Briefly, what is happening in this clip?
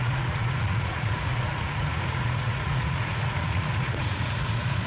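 Chicken simmering in its sauce in a metal pan, with a steady sizzling crackle over a low, even hum.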